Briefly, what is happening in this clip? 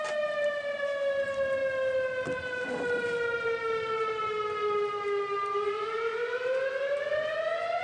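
Outdoor civil defense warning siren sounding a wail.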